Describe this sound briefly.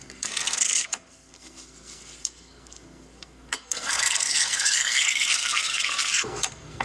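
Espresso machine steam wand hissing.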